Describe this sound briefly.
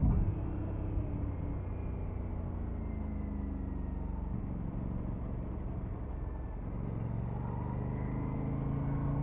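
Aprilia RS 457's parallel-twin engine under way, with wind rush.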